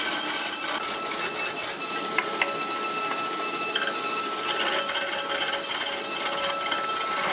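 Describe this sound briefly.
Heavy wood lathe spinning a large log while a hand-held turning tool cuts its surface: a rapid rattling chatter of steel on wood with a high rasp, over a steady thin machine whine.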